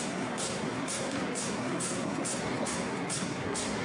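Raw, unpeeled waxy potato being pushed over the blade of a hand-held Rösle slicer, scraping in a steady rhythm of about four strokes a second as it is cut into wafer-thin slices.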